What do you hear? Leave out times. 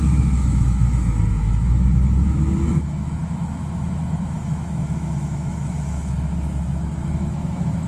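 Mustang MTL325 compact track loader's diesel engine running steadily as the machine pushes dirt, with a fainter whine that rises and falls in pitch.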